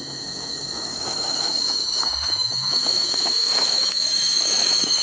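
Steady, loud, high-pitched drone of cicadas, growing louder about one and a half seconds in, with faint rustling of leaves and undergrowth.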